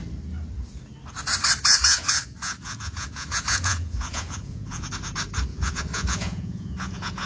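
A hand-raised woodpecker on a person's shoulder makes quick runs of sharp, clicking notes. The loudest run comes about one and a half seconds in, and shorter runs follow until near the end.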